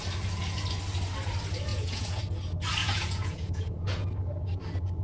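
Afritada stew simmering in a covered stainless steel pot on a gas burner: a steady watery hiss of bubbling for the first couple of seconds, then a few short bubbling bursts, over a low steady hum.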